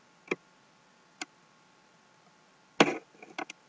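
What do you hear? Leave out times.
Scattered sharp clicks of a computer mouse and keyboard used at a desk: single clicks.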